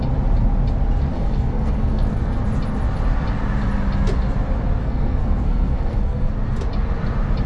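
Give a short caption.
Service bus being driven along a road, heard from inside the driver's cab: engine running and tyre and road noise in a steady low rumble.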